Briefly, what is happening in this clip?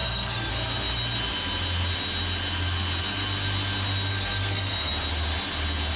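Semac SM-4J2611 automatic four-edge panel cutting machine running: a loud, steady whir of its saw motors with a continuous high-pitched whine.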